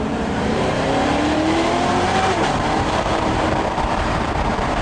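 Supercharged V8 of a third-generation Cadillac CTS-V accelerating hard, heard from inside the cabin. The engine pitch climbs steadily, drops abruptly at an upshift about two and a half seconds in, and then pulls on in the next gear.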